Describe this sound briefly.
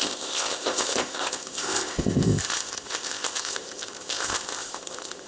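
Plastic packaging wrap crinkling and tearing in scattered crackles as it is worked off a boxed power cable.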